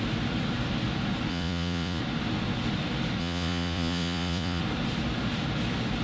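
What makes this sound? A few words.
hand tool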